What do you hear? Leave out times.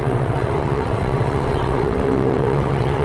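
Commuter train pulling away along the track, its diesel locomotive running with a steady low drone over the rumble of the cars.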